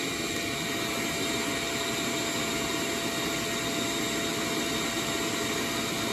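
Shop vac and heat gun running together under heavy electrical load: a steady whooshing whir with a thin steady tone in it.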